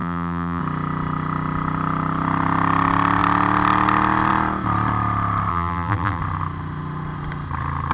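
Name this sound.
motorcycle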